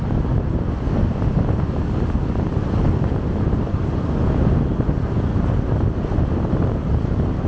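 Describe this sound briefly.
Wind buffeting the microphone of a moving motorcycle, a steady low rumble of wind and road noise.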